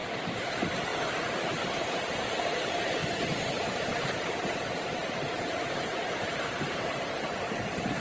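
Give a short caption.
Atlantic surf breaking and washing up a sandy beach in a steady rush.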